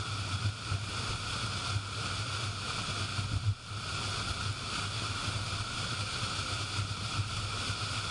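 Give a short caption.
Steady road noise of a car driving at speed: tyre roar over a low engine hum, dipping briefly a few times.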